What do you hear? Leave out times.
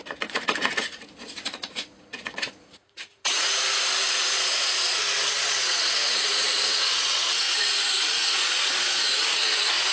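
Hand wire brush scrubbing the rusty vise body in quick scratchy strokes.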